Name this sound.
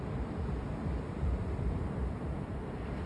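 ocean surf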